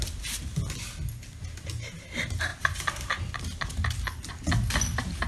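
A dog's claws clicking on a hardwood floor as it trots about, a quick run of light taps several a second, with soft low bumps.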